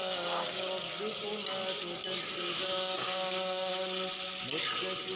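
Chicken curry sizzling in a steel kadai while a perforated metal spoon stirs and turns it, with a couple of sharp scrapes and clicks of metal on the pan about two seconds in.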